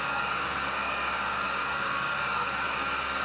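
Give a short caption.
Grizzly G0704 CNC mill's spindle and end mill making a continuous side cut in aluminum at 1100 RPM, 0.133-inch width of cut, fed at 6 inches per minute. The sound is a steady, even machining tone with a high ringing pitch that holds constant. The spindle is under load, pulled down to about 1040 RPM.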